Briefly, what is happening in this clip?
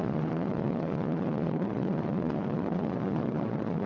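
Steady road noise of a car driving at speed: a constant low rumble of tyres and engine with some wind, unchanging throughout.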